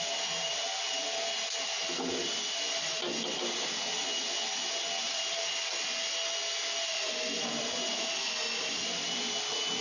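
A steady, high-pitched machine whine, like a small motor or fan running. A few sharp clicks come about one and a half to three and a half seconds in, as a chrome tap fitting is handled and threaded by hand into the wall.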